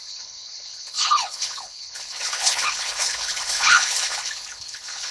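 Shallow water splashing in an inflatable paddling pool as a doll is dipped and swished through it, heaviest from about two seconds in. A few short chirps or squeaks come about a second in.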